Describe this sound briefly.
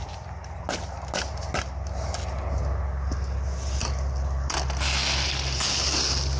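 A series of about seven sharp, irregularly spaced knocks, like hard objects striking.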